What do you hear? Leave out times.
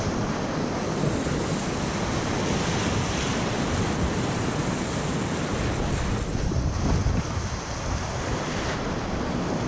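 River rapids rushing and churning around a whitewater kayak, a steady wash of water noise that swells and eases, with wind buffeting the camera microphone.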